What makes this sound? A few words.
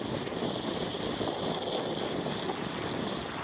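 wind and surf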